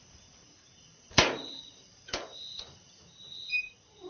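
Two sharp clicks about a second apart from the door's metal bolt being drawn back to open it, with crickets chirping faintly.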